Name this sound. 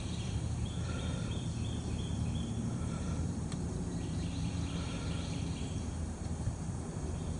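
bird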